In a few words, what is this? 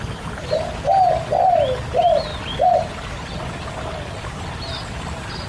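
zebra dove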